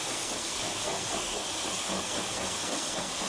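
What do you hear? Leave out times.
Steady loud hiss of steam from a narrow-gauge steam locomotive standing on the siding.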